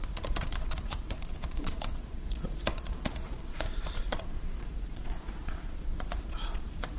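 Typing on a computer keyboard: a quick, irregular run of keystroke clicks over a steady low hum.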